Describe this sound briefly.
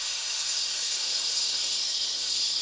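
Sliding table saw's circular blade running at speed with a high-pitched whine and hiss as it cuts through wood.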